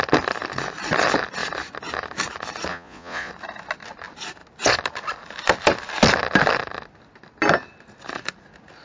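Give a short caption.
A steel pry bar levering a glued wooden block off a sheet of foam: metal scraping against wood, and crackling and tearing as the glue joint gives and the foam rips away. The sounds come in busy spells with short pauses.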